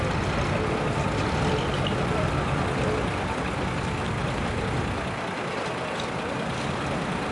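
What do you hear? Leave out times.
Large truck's diesel engine running as the truck rolls slowly, a steady low rumble.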